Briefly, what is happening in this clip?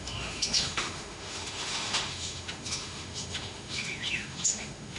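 A pair of captive red-headed babblers fluttering and hopping in a wire cage, wings flapping against the bars, with short chirps and a few sharp clicks against the cage.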